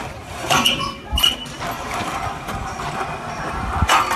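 Four short, sharp clinks and knocks: two close together under a second in, one about half a second later, and one near the end.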